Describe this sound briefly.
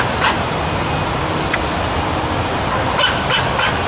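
Gray squirrel alarm calls: short, sharp barks, three spaced out early on.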